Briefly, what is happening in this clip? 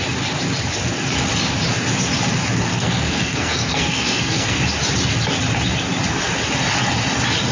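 Chicken masala sizzling and bubbling in its juices in an aluminium pot, with a steady hiss and occasional scrapes and taps of a wooden spatula.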